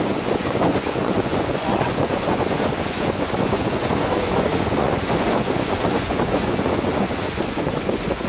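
Wind buffeting a camera microphone held at the open window of a moving car: a dense, fluttering rush of noise with no distinct events.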